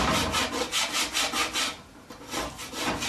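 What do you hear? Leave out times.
Paintbrush scrubbing rapidly back and forth in quick, even strokes.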